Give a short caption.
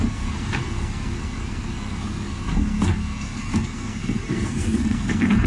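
Dennis Elite 6 bin lorry running while its Terberg TA-DE rear lift raises and tips wheelie bins, with knocks and clatters of the bins against the lift.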